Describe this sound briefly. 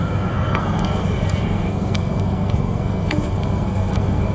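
A car engine idling steadily, heard from inside the cabin.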